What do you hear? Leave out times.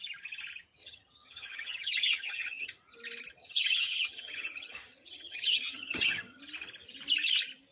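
Budgerigars at a nest with chicks calling in a continuous string of short, high-pitched chirps.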